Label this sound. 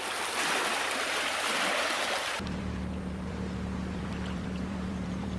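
engine hum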